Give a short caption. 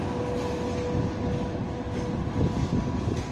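Freight train wagons rolling over the rails with a steady rumble and clatter of wheels, over a faint, steady, high whine, as the train pulls out and moves off.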